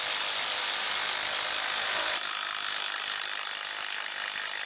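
Two cordless impact drivers, a Hyper Tough 12V brushless and a Bosch, hammering 6-inch structural screws into a wooden post. About two and a half seconds in the Hyper Tough finishes and stops, and the Bosch, on its highest speed, keeps hammering alone, a little quieter.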